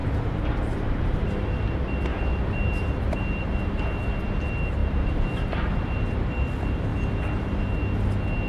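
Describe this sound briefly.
Vehicles driving on a road: a steady low traffic rumble.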